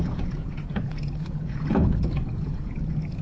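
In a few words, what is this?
boat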